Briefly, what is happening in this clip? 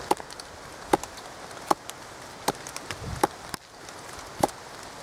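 Schrade SCHF42D knife tip drilling into hard wood.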